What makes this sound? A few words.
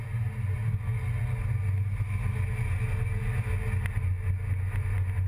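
engine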